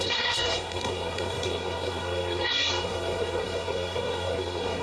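Bengal kittens meowing: three short, high-pitched meows about two and a half seconds apart, over a steady low hum.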